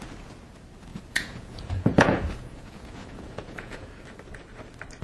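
Hand-work noises from lacing a cable bundle with waxed twine. A sharp click comes about a second in and a louder clunk about two seconds in, then a few light ticks.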